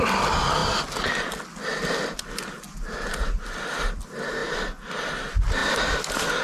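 A person breathing hard and fast close to the microphone, a quick run of breaths with short breaks between them.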